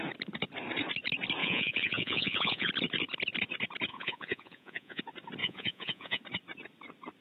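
Barn owl moving about in its nest box: rapid, irregular scratching and scraping of talons and feathers against the box floor and walls, densest and loudest in the first half and thinning out toward the end.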